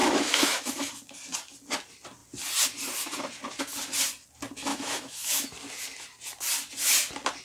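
A rolled-up sheet of watercolour paper with a tissue-paper collage, rolled back and forth under the palms on a plastic sheet: a series of soft papery rubs and rustles as the warped sheet is curled the opposite way to uncurl it.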